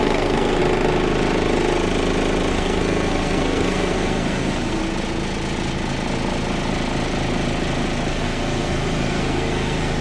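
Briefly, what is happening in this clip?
Scania L94UB city bus's diesel engine and ZF automatic driveline heard from inside the bus while driving.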